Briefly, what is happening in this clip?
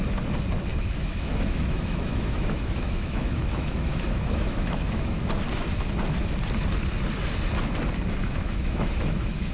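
Riding noise from a gravel bike on an off-road track.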